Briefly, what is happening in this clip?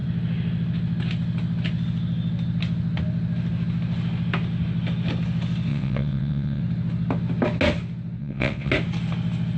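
Cat playing with a peacock feather on a cardboard box.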